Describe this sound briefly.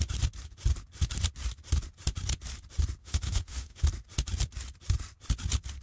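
LEGO Technic Rubik's Cube solving robot at work, its motors and gears turning the platform and flipping the speed cube.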